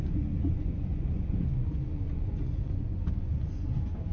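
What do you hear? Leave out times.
Tram running along the track, heard from inside the car: a steady low rumble of wheels on rails, with a few faint brief high whines and an occasional sharp click.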